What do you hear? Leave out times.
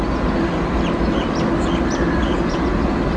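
WAP-7 electric locomotive hauling a passenger train, approaching slowly with a steady rumble and hum that grows louder as it nears.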